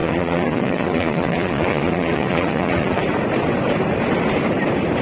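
Express passenger train running over a steel truss railway bridge, heard from an open coach door: loud, steady running noise of wheels on rails and the bridge girders, with faint regular ticks through it.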